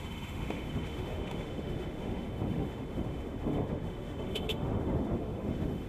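Wind buffeting the microphone during a ride, a low rushing rumble that swells and fades.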